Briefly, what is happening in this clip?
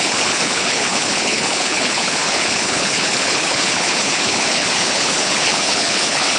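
A mountain waterfall cascading over rocks: a steady, loud rush of white water that holds level throughout.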